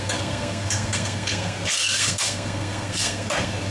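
Short metallic clinks and rattles of a cordless drill/driver and screws as the generator's alternator end cover is unscrewed. About seven brief knocks come at uneven intervals, the longest about two seconds in, over a steady low hum.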